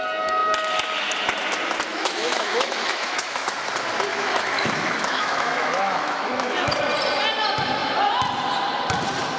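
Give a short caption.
Basketball game play in a large sports hall: a basketball bouncing on the hardwood court, with many short knocks and players' voices calling out.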